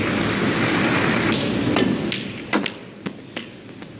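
A snooker cue tip strikes the cue ball about halfway in, with a sharp click. Several fainter clicks of balls knocking together follow over the next second or so, over the low hush of the arena.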